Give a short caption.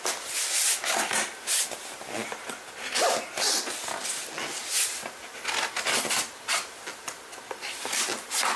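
Scissors slitting and scraping along packing tape on a cardboard box, with the tape being pulled and peeled from the cardboard: irregular scratchy rips and clicks.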